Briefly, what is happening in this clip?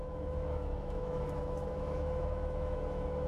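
Bobcat T320 compact track loader's diesel engine running steadily at high throttle, with a steady whine over a low rumble, as the loader pivots on its tracks.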